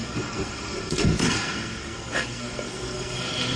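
Driver's door of a 1966 Jaguar Mark II being opened, with one sharp click about one and a half seconds in and a fainter one about a second later.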